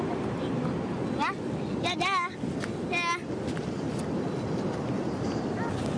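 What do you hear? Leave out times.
Ocean surf breaking on a sandy beach, a steady loud rush with wind buffeting the microphone.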